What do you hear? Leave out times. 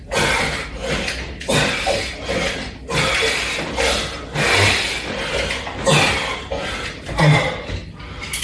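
Resistance-band workout at a wall-mounted latch bar.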